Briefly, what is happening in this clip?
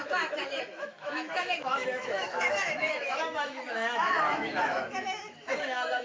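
Several voices talking over one another: overlapping chatter, with no break.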